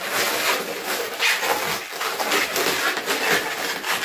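Latex modelling balloons squeaking and rubbing against each other as they are twisted and wrapped together by hand: a run of short, irregular squeaks, the loudest about one and a half seconds in.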